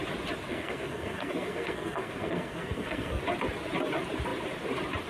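Steady rain falling, with irregular drops tapping sharply close by, several a second.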